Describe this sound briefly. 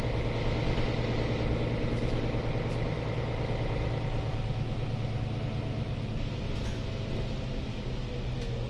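Mercedes-Benz Citaro C2 city bus heard from inside the passenger cabin while under way: a steady engine and drivetrain hum with road rumble.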